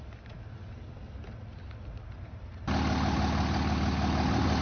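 Dodge Cummins diesel engine idling steadily. It is a low hum at first, and about two and a half seconds in it jumps to a much louder running sound with a hiss.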